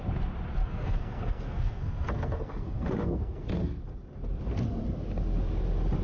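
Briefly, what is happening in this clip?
Rear-loader garbage truck's diesel engine running steadily.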